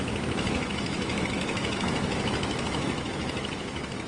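Steady, loud rushing of river water, with a faint, fast, high pulsing over it.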